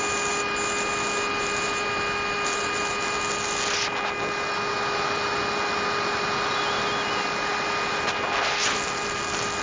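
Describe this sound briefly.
Electric motor and propeller of a Firstar 2000 RC plane running at a steady throttle, heard from the plane's onboard camera: a constant whine with a high buzzing edge, over wind rush on the microphone.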